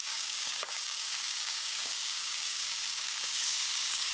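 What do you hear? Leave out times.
Fish frying in hot oil in a pan: a steady sizzle with scattered small crackles and pops.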